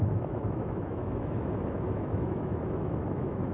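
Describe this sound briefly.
Steady road noise of a car driving at highway speed, engine and tyres heard from inside the cabin.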